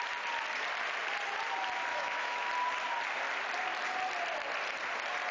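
Large audience applauding steadily, with a few short held tones sounding over the clapping.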